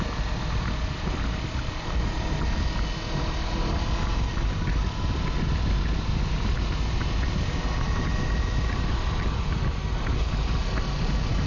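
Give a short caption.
Kawasaki Versys-X 300's parallel-twin engine ticking over low as the bike rolls off.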